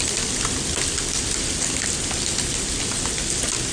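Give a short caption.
Snow crackling and crunching close to the microphone: a dense, fine crackle of many small, irregular clicks over a soft hiss.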